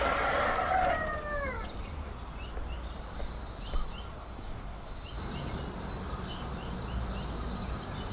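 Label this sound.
rooster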